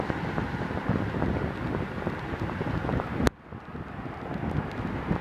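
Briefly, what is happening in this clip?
Wind buffeting the microphone of a camera riding along a highway, over engine and road noise.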